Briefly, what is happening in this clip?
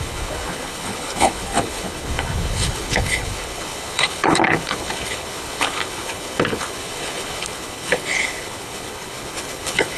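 Kitchen knife slicing radish and cherry tomatoes on a wooden cutting board: scattered sharp taps and knocks of the blade on the wood.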